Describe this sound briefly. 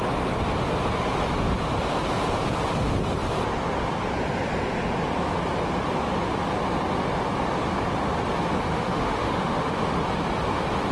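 Ocean surf breaking and washing in, a steady rush of white water, with wind buffeting the microphone.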